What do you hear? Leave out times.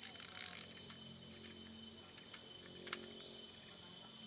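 A steady, high-pitched chorus of insects droning without a break, with a few faint clicks beneath it.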